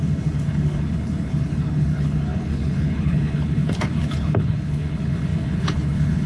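Steady low cabin hum of a Boeing 787-9 taxiing slowly with its Rolls-Royce Trent 1000 engines at idle. A sharp click sounds about four and a half seconds in.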